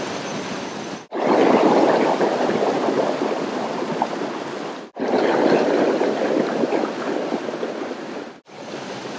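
River water rushing and splashing over rocks in a steady rush. The sound cuts out sharply three times, about a second, five seconds and eight and a half seconds in, each time resuming louder and then easing off.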